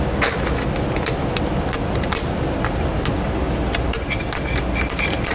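Irregular light metallic clicks and clinks, about nine sharp ones, as a faucet's metal mounting collar is handled and slid off its braided metal supply lines by hand.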